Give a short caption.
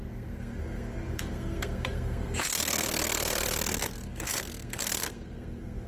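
Milwaukee 3/4-inch cordless impact wrench hammering in several bursts.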